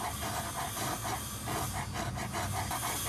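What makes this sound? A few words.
chisel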